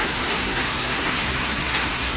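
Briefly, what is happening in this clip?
Steady hiss of background noise with a low hum underneath and a few faint clicks.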